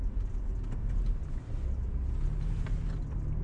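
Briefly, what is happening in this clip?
Car driving slowly, heard from inside the cabin: a steady low rumble of engine and tyres, with a few faint knocks from the rough road.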